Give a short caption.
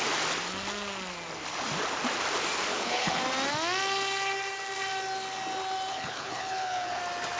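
Icon A5 RC seaplane's motor and propeller whining as it throttles up off the water.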